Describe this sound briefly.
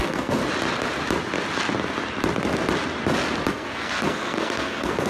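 Many fireworks going off without a break: a dense stream of crackling and bangs.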